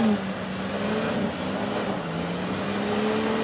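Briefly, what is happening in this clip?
A lifted Jeep's engine revving hard as it climbs a rock ledge off-road.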